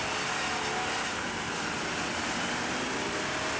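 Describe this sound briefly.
Jeep engine running hard at high revs under load as it climbs a steep dirt hill, its pitch wavering a little, over a steady noisy wash of spinning tyres and flung dirt.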